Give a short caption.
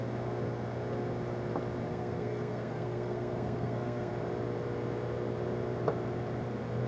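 Microwave oven running with a steady hum, a stack of compact discs inside. A few sharp clicks.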